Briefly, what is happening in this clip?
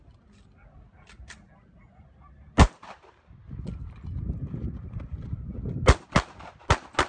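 Caracal C 9mm pistol firing in pairs and short strings: roughly eighteen sharp shots in all.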